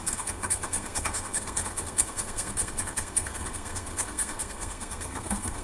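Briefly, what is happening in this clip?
Swiss Army knife blade scraping rapidly back and forth across copper traces on a calculator circuit board, in many short strokes. It is cleaning off corrosion from leaked batteries, which had stopped the traces from taking solder.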